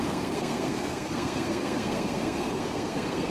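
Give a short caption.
Heavy storm waves surging and breaking against the foot of a seafront apartment building: a steady, low rush of churning surf.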